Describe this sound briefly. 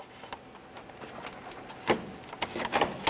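Plastic tabs along the bottom of a 2013 Toyota Camry's front grille snapping loose from the top of the bumper as the grille is pulled outward.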